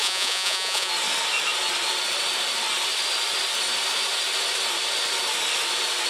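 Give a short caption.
Portable jobsite table saw running steadily while ripping narrow 3/4-inch strips from scrap lumber and plywood: a steady motor whine under the noise of the blade cutting.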